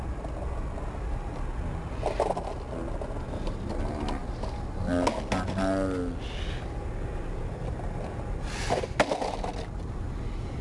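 A young man's voice calling out over a steady low rumble, with a couple of sharp knocks about halfway through and again later.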